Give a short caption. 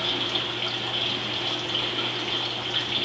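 Saltwater aquarium's circulating water: steady trickling and splashing with small crackles, over a low steady hum.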